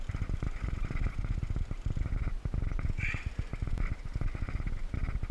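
Wind buffeting an action-camera microphone on the open sea: an irregular, rumbling flutter throughout, with a brief brighter hiss about three seconds in.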